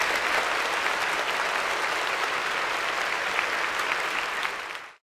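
Conference audience applauding steadily, cut off abruptly a little after four and a half seconds in.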